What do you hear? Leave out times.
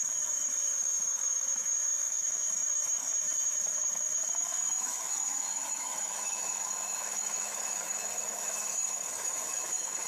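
IAR 330 Puma military helicopter lifting off and hovering.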